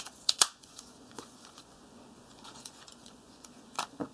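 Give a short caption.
Hard plastic parts of a Bandai DX Deka Wing Robo transforming robot toy clicking, clacking and snapping as it is handled and folded apart.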